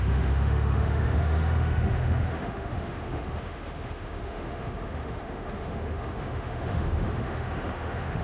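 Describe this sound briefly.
Gypsy jeep driving along a narrow, rough lane.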